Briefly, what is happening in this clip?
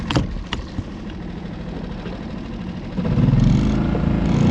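Small skiff's outboard motor running at low speed.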